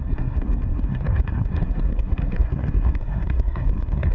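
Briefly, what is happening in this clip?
Wind rushing over the microphone of a camera mounted on a hang glider in flight: a steady, loud low rumble that never lets up.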